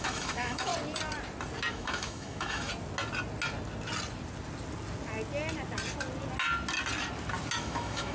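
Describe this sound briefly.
Metal spatulas clanking and scraping on a large flat frying pan as food fries in oil.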